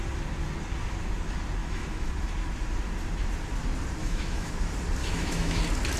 용담 터널 Yongdam Bicycle Tunnel
Somewhat sonically isolated from the surrounding combustion engine soundscape of Seoul, this 300(?) meter tunnel is a dedicated and well used cycle-way. As cyclist enter and exit from either end so do sounds emerge from relative silence. The sonic behaviour is odd and gives the place it's own particular characteristic. All sound sources are in continuous motion.
Gyeonggi-do, South Korea, 1 April 2018